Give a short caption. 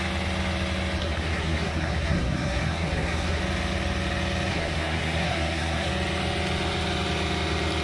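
New Holland tractor's diesel engine running steadily while it pulls a rotary tiller through a flooded rice paddy.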